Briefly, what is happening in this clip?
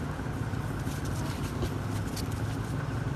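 A steady low hum like an idling engine, with a few faint dry crackles over it.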